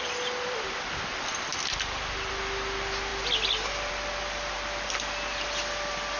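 Green chillies frying in hot oil in a clay pot: a steady sizzle with a few sharp crackles and pops. Under it runs a soft held tone that steps in pitch a few times.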